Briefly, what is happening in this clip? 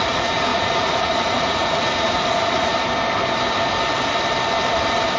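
Csepel RF 50/1250 radial arm drill running with its spindle under power feed. The drill head's motor and gearing give a steady hum with several steady whining tones.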